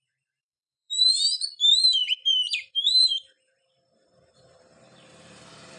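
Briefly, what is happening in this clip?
Oriental magpie-robin singing: two loud phrases of clear, sweeping whistled notes.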